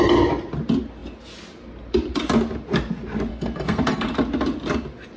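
Instant Pot pressure cooker lid being handled and twisted on the pot. A loud clatter comes right at the start, then about two seconds in a run of irregular clicks and light scrapes as the lid turns.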